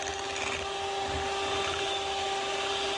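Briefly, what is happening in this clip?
Electric hand mixer running steadily, its beaters whipping a thick cream and condensed-milk mixture in a glass bowl, with a constant motor whine.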